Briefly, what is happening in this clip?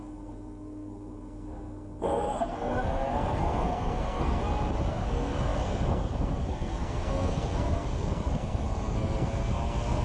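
Brushless drone motor and propeller on a test stand running under a LiPo battery: a steady low hum at low throttle.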